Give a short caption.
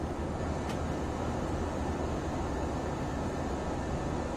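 Steady in-cabin noise of an Airbus A321-231 climbing after takeoff: the rush of airflow over the fuselage and the low drone of its IAE V2500 turbofans, heard from the front of the cabin by the window, with a faint thin high whine running through it.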